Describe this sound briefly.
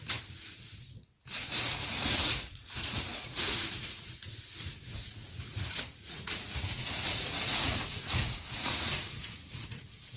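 Plastic bags crinkling and rustling as oranges are handled and moved from a plastic crate into a bag, in irregular bursts with soft knocks of fruit.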